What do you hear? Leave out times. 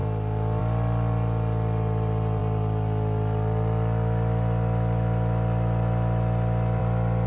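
Polaris RZR Turbo's turbocharged twin-cylinder engine held at high revs in a stationary burnout, its rear tires spinning in place and smoking.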